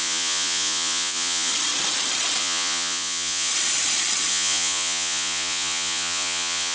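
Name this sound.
band saw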